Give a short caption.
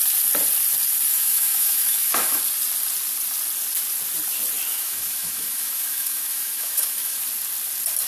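Port wine pan sauce cooking in a skillet, a steady sizzle. A few sharp knocks break in.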